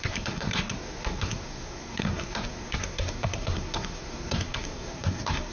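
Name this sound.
computer keyboard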